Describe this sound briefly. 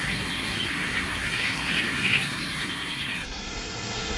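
Several wild birds singing and chirping, many short high calls over steady low background noise.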